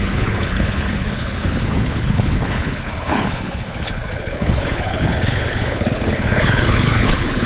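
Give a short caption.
Motorcycle engine running steadily, with wind noise on the microphone.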